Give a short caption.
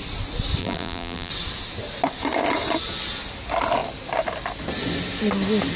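Plastic push-pin trim clips being prised out of a car's front bumper cover with a flat screwdriver: scattered clicks and short scrapes of metal on plastic.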